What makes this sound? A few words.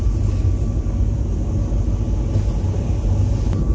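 room tone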